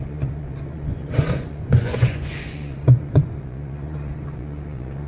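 A few light knocks and clicks of metal turbocharger parts being handled on a metal workbench, over a steady low hum.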